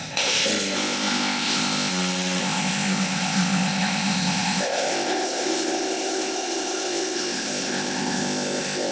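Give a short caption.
Handheld Black+Decker electric jigsaw cutting a curve through an OSB sheet, its motor and blade running at a steady pitch.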